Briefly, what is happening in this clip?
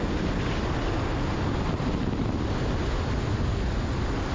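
Heavy wind buffeting the microphone: a loud, steady rushing noise with a strong low rumble.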